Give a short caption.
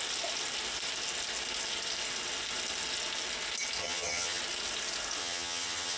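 Scallops sizzling in foaming butter in a stainless steel skillet. The sizzle slowly fades.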